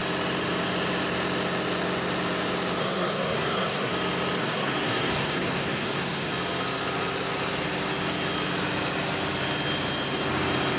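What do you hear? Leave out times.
The Cummins KTA19-G2 turbocharged inline-six diesel engine of a 400 kW standby generator set running steadily at constant governed speed.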